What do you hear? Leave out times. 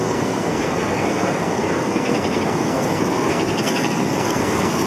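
Steady rushing of river water around a raft.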